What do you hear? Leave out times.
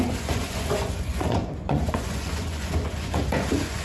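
A few scattered light knocks and taps of hard objects being handled, over a faint steady low background.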